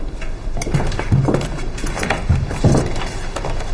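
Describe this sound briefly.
Scattered light knocks, clatters and rubbing of people moving about a room and handling things, with footsteps.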